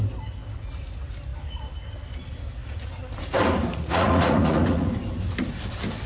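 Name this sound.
outdoor ambience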